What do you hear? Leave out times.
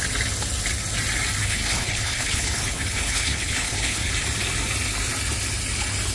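Water trickling and running in an indoor atrium's rock stream and waterfall feature, over a steady low hum.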